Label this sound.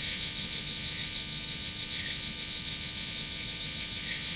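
insect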